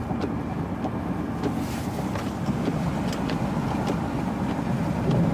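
Car driving at road speed, heard from inside the cabin: a steady low rumble of road and engine noise, with a few faint scattered ticks.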